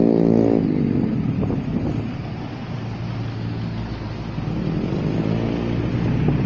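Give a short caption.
Road traffic with motorcycles going by one after another, each engine note rising and falling in pitch as it passes.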